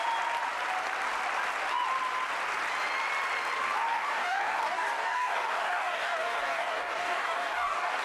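Large audience applauding steadily, with voices calling out over the clapping.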